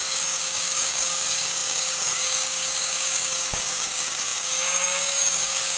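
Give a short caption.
Electric angle grinder running at full speed, its disc grinding the edge of a steel piece clamped in a vise.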